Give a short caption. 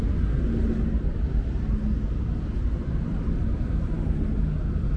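City road traffic running steadily alongside: a low rumble of passing cars and buses.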